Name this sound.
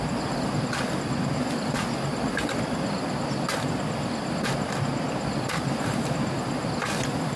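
knocking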